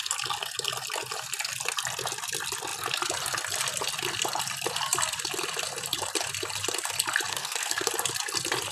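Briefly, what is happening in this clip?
A thin stream of tap water splashing steadily into a shallow red plastic tray of water.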